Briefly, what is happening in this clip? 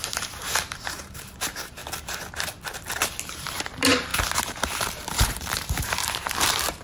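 Padded kraft paper mailer crinkling and rustling as it is handled and emptied, in short irregular crackles.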